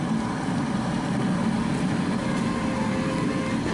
Montigny-lès-Metz, France - irish train in the park